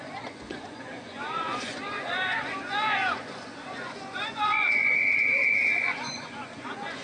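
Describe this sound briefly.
Umpire's whistle.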